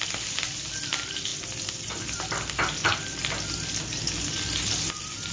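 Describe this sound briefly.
Sliced green chillies and whole spices frying in hot ghee in a wok: a steady sizzle with frequent small crackling pops, while a wooden spatula stirs them.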